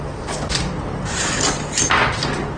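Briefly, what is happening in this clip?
Paper rustling and rulers being handled on a workbench as a flexible ruler is laid on a sheet of paper to trace a curve.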